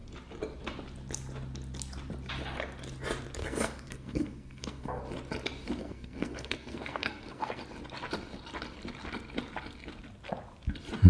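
A person chewing a mouthful of spaghetti close to the microphone: irregular wet mouth clicks and smacks. Near the end, a short, louder voiced sound breaks in.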